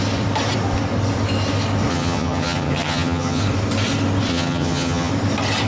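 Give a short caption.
Metal kitchen utensils clinking and scraping against pots and pans, with a few louder clanks, over a steady low hum.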